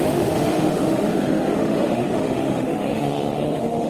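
Several four-valve underbone motorcycles racing on a mud track. Their small single-cylinder engines run hard together, the overlapping engine notes wavering up and down in pitch as the riders rev.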